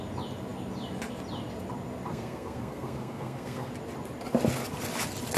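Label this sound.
tissue paper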